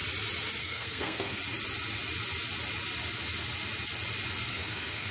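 Curry spice paste frying in hot oil inside a covered stainless-steel pot, sizzling steadily.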